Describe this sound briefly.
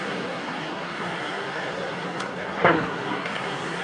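Volvo EC700B LC crawler excavator's diesel engine running steadily under load, with a constant hydraulic whine.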